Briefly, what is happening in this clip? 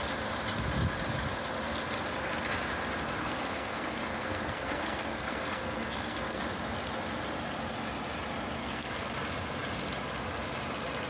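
Steady mechanical running noise with a few short thumps.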